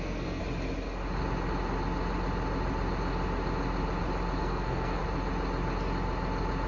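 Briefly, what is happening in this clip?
Massey Ferguson tractor engine running steadily with the single-row maize chopper driven and turning.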